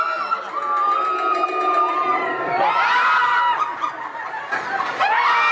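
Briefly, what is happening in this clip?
A group of riders screaming together on a free-fall elevator drop ride, many long overlapping screams rising and falling in pitch.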